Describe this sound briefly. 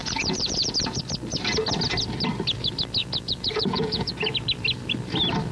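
Wood duck ducklings peeping in a dense chorus inside the nest box: many rapid, high, downward-slurred peeps with brief lulls. Mixed in are scrabbling knocks as the ducklings jump toward the exit, collide and fall back.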